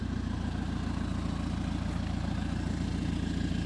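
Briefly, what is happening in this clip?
Diesel engine of a Volvo EC55C mini excavator idling steadily.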